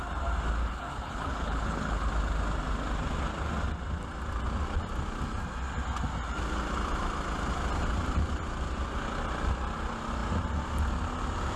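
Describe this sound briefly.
Sodi RT8 rental kart's engine running hard, heard from on board during a racing lap, its pitch rising and falling as the driver accelerates and lifts through the corners.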